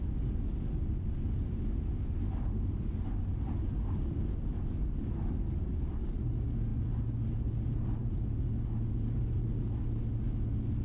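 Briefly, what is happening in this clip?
Car driving at highway speed on a sealed road, heard from inside the cabin: a steady low rumble of tyres and engine.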